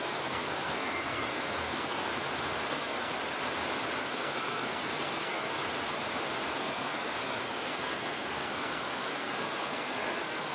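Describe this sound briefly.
Heavy typhoon rain pouring steadily on foliage and a roof: a loud, even hiss that doesn't let up.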